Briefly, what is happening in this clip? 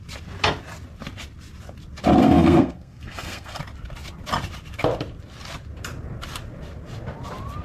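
Welder laying a single tack weld on the steel firewall.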